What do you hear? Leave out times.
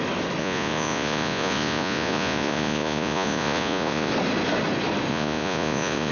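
Freight train of covered hopper cars rolling past: a steady, loud rumble and clatter of steel wheels on the rails.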